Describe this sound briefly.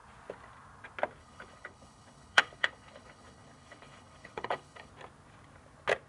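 Sharp plastic clicks and snaps as push-in retainer clips holding a car's engine-bay air intake duct are pried loose with a small hand tool. About half a dozen separate clicks.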